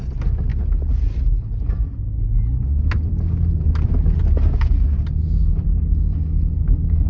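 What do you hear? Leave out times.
Car driving over rough desert sand, heard from inside the cabin: a steady low rumble of engine and tyres with scattered knocks and rattles.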